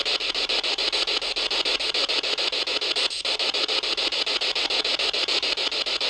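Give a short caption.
A steady, even hiss like static, broken by a few brief dips.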